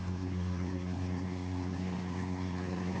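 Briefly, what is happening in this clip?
Kubota DC-70 combine harvester running steadily while cutting and threshing rice.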